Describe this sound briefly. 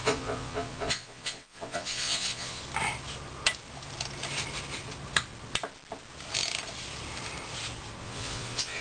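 Hand ratchet clicking in short runs as 10 mm bolts are loosened from a 4L80E transmission's valve body, with scattered light metallic clicks and taps.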